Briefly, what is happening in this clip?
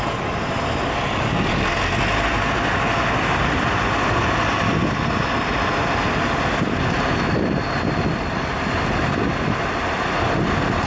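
Road traffic passing near the microphone: a steady rumble and hiss with a few brief louder swells as vehicles go by.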